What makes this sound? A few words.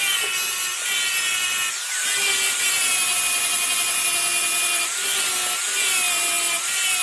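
angle grinder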